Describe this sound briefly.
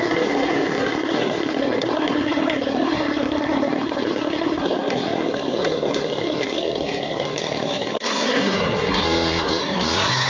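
Two-stroke chainsaw cutting a felled teak trunk.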